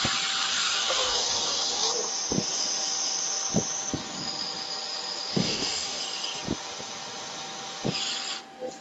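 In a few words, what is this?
propane torch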